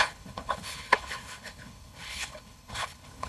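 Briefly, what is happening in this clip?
Corrugated cardboard of a DIY VR viewer being folded and handled.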